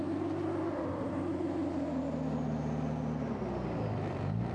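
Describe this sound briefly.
Diesel pickup truck engine revving up and down over and over as it works in deep mud.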